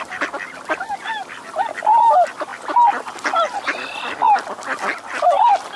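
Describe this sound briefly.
Swans calling: a quick run of short honking calls.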